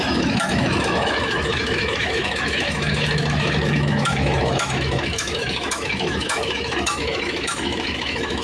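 Thick 140-grade gear oil pouring from a 1-litre can into a rotavator gearbox's filler hole, with a run of sharp clicks about every half second over steady background noise.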